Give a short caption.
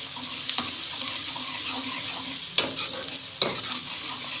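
Chopped onions sizzling in hot oil in a metal kadhai, frying toward light brown, while a steel ladle stirs them and scrapes and clicks against the pan now and then.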